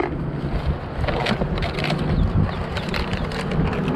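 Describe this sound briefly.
Wind buffeting the microphone in a steady rumble, with a few sharp clicks and rustles of tools and packets as a hand rummages through a soft tackle bag.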